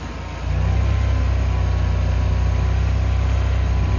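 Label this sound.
skid steer engine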